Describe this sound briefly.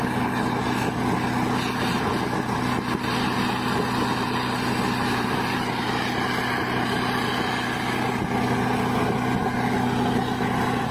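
Steady drone of a small engine-driven air compressor running to feed the preheating burner of a rail thermit weld, with a rushing noise over the engine note.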